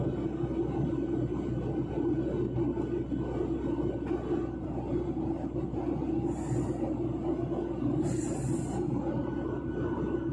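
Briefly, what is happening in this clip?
Cabin noise inside a Boeing 737-900ER airliner in flight: its CFM56-7B jet engines and the airflow make a steady drone, with a faint whine that slowly falls in pitch.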